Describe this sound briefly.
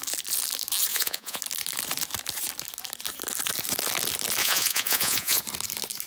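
Foil wrapper of a Magic: The Gathering Kaldheim set booster pack crinkling and tearing as it is handled and pulled open by hand.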